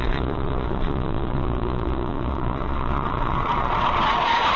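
Steady low rumble of a car on the move, with a brief louder rushing noise about four seconds in that cuts off abruptly.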